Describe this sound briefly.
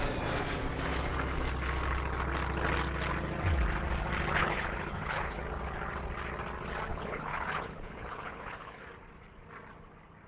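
Piston-engined propeller aircraft flying past, its engine note dropping in pitch as it goes by.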